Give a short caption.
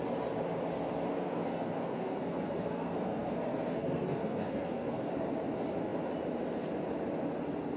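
Running noise inside a JR Central KiHa 85 series diesel railcar, car KiHa 84-302, powered by two Cummins diesel engines.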